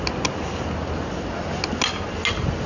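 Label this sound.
spoon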